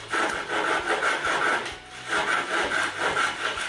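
Narrow hand saw cutting through a plaster ceiling edge with quick back-and-forth strokes, in two runs with a brief pause about halfway.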